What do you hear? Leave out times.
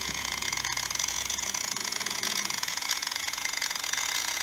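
Angle grinder, converted to a circular saw and fitted with a speed controller, running with no load.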